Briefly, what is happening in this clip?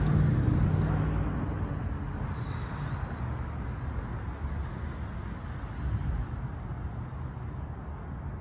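Road traffic.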